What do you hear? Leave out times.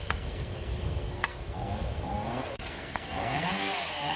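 Chainsaw's small two-stroke engine running low.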